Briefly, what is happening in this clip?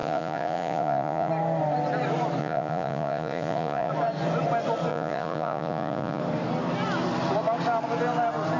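Engines of several stock-class autocross cars racing on a dirt track, overlapping and revving up and down as they accelerate and lift for the corners.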